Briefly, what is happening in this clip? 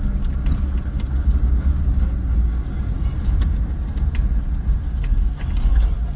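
Car engine and tyre rumble heard from inside a slowly moving car: a steady low drone with a constant engine hum.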